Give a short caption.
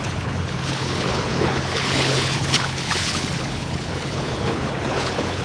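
A boat's engine running steadily as a low hum, under rushing water and wind buffeting the microphone.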